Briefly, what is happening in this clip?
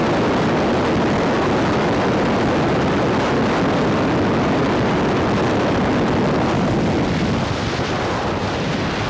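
Wind buffeting the microphone over the tyre and road noise of a car moving at freeway speed, loud and steady with a few brief dips.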